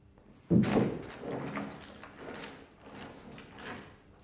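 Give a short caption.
Steel chain of a manual chain hoist rattling and clanking as it is handled.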